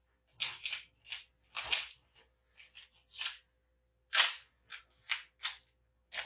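About a dozen irregular sharp clicks and clacks of a pistol's metal and polymer parts being handled and fitted together while a magazine release is swapped, the loudest about halfway through.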